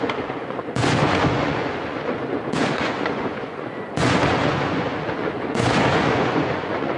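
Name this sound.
fireworks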